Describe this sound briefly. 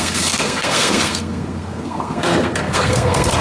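A few clunks and scrapes as a metal baking pan is slid into a countertop toaster oven and the oven door is shut, with paper rustling in between.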